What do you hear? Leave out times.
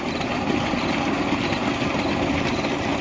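Water gushing steadily from the outlet pipe of a shallow tube-well pump onto the ground as lotus leaves are rinsed in the stream, with crickets chirping in a constant high band.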